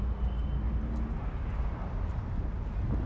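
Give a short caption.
Urban street ambience with cars passing: engines and tyres over a constant low rumble, with engine pitch rising and falling as vehicles go by.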